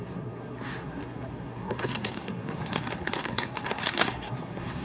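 Light crinkling and clicking of a trading card being handled and slid into a thin clear plastic penny sleeve. A flurry of small crackles starts about two seconds in, the sharpest just past four seconds.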